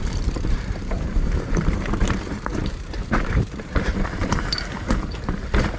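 Mountain bike riding down a rough, rocky trail: irregular knocks, clicks and rattles from the tyres and bike over stones, over a steady low rumble.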